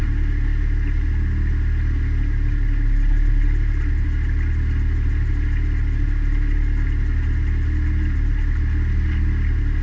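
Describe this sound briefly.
Mariner outboard motor running steadily while driving the boat along, heard from aboard.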